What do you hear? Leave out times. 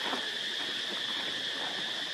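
Steady high-pitched insect chorus droning without a break, with faint scattered scratches and rustles of a baby macaque moving over dry dirt and leaves.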